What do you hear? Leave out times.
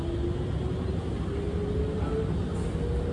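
Alstom R151 Movia metro train accelerating away from a station, heard from inside the car: a whine from the traction motors climbing in pitch in steps over a steady rumble of the running gear.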